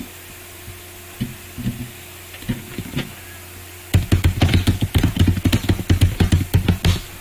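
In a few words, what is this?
keyboard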